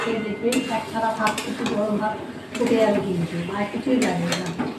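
A spatula stirring and scraping brinjal pieces through thick masala paste in a metal kadai. It makes repeated scrapes with a squeaky, bending pitch and a few sharp knocks against the pan, over a light sizzle.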